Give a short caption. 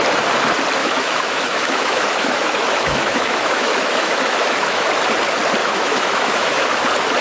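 Shallow stream rushing steadily over rocks, a continuous even wash of running water.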